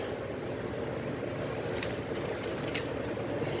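Steady mechanical hum and hiss of background machinery or ventilation, with a couple of faint clicks about two and three seconds in.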